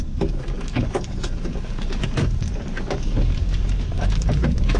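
Hailstones striking the car's roof and windshield in irregular sharp knocks, heard from inside the car, over a low rumble of engine and road noise that grows louder past the middle as the car pulls away.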